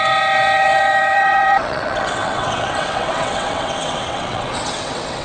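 Gym scoreboard buzzer sounding a steady multi-tone horn that cuts off abruptly about one and a half seconds in. After it comes the hum of a large indoor gym with a basketball bouncing.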